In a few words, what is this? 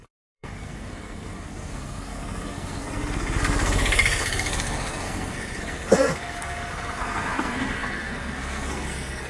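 road traffic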